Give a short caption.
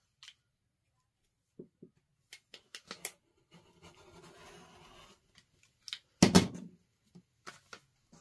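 Rotary cutter run along a ruler, trimming through the layers of a quilted quilt to cut a scalloped border, heard as soft scraping strokes among clicks and rustles of the ruler, paper template and fabric on a cutting mat.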